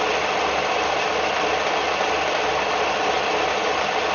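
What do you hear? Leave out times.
Janome New Home 110 electric sewing machine running steadily at speed, its needle stitching rows of zigzag and decorative stitches with a fast, even mechanical clatter. It eases off slightly a few times.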